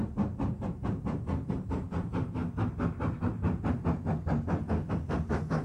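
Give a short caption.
Great Western Railway steam locomotive working hard as it pulls a train away, its exhaust chuffing in an even rhythm that gradually quickens and grows louder.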